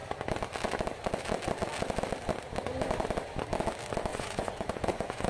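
Fireworks and firecrackers going off in a dense, continuous barrage of rapid bangs and crackles.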